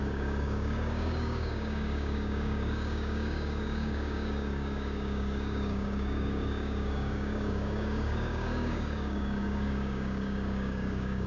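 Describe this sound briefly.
ATV engine running steadily at low trail speed.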